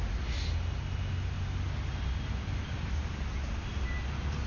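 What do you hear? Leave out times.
Steady road traffic on a busy city avenue: cars and buses running past in a continuous low rumble, with a few short high-pitched sounds such as horn toots.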